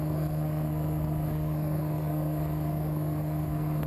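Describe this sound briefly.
Nissan Skyline R32 GT-R's RB26DETT twin-turbo straight-six heard at the tailpipe through a Mine's aftermarket muffler while driving: a steady drone.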